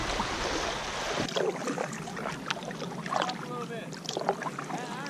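Water and wind noise around a kayak on a lake. About one and a half seconds in it changes to a quieter bed of faint scattered clicks and short wavering calls.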